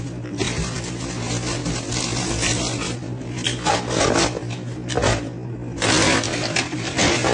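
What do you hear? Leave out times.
Paper fast-food bag and takeaway boxes being handled.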